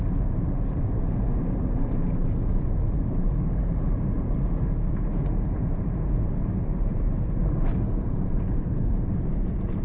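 Road traffic: vehicle engines running steadily, with a single sharp click about seven and a half seconds in.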